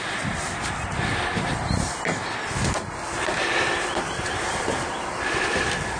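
Footsteps on the wooden plank floor of a small gazebo: a handful of sharp knocks, one every half to three quarters of a second, starting about two seconds in.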